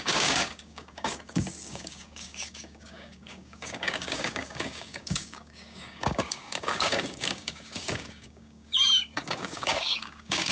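Hands quickly handling small objects: irregular clicks, taps and rustles, louder at times.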